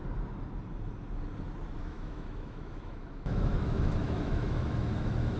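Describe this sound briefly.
Truck engine running steadily with road noise as the truck drives, heard through a dashcam.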